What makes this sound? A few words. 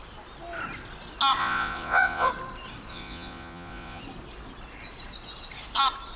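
geese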